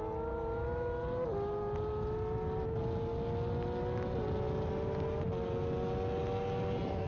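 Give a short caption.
Honda CBR1000RR-R Fireblade inline-four engine at full throttle, accelerating hard with two quick upshifts where the pitch drops sharply.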